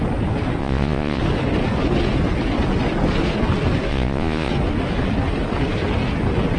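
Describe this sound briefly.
A car driving: steady road and wind noise with wind buffeting the microphone.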